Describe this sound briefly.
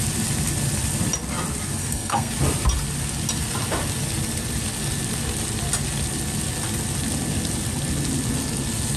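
Meat and vegetables sizzling steadily on a steel flat-top griddle.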